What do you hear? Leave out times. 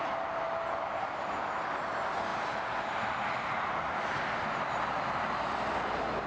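Steady motorway traffic noise: lorries and cars passing below, a constant tyre roar with the low hum of diesel truck engines coming and going.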